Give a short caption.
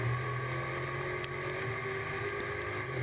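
Dirt-track race car's engine at racing speed, heard from inside the cockpit, its pitch rising and falling as the driver gets on and off the throttle around the laps.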